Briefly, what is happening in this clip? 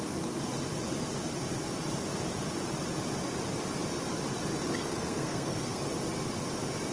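Steady, loud din of running machinery on a steel-wire (PC strand) production floor, a continuous mechanical hum and rush that does not change.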